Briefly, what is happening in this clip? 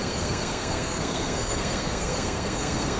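Night insects such as crickets chirping in several steady, high-pitched pulsing trills, over a constant low hiss.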